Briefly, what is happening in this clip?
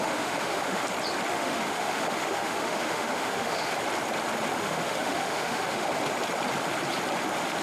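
Waterfall pouring onto rocks and rushing over a rocky streambed, a loud steady rush of water.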